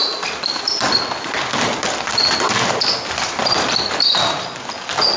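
Basketball game on an indoor court: the ball bouncing and players' feet hitting the floor in a string of sharp knocks, with repeated short high squeaks of sneakers on the court.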